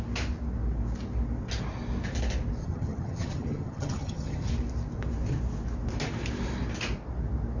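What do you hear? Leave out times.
Handling sounds as gloved hands work a lamp socket, electrical cord and jute twine: scattered soft clicks and rustles over a steady low hum.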